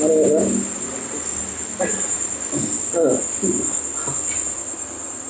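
Crickets trilling steadily in one continuous high-pitched note, with faint voices in the background.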